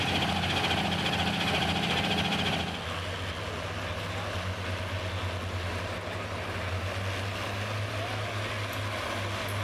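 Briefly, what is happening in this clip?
Diesel engines of Light Pro pulling tractors idling while hooked to the sled. The first is louder.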